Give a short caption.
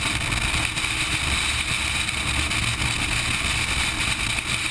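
V8 Supercar race car engine running hard at racing speed, mixed with heavy wind rushing over an externally mounted action camera.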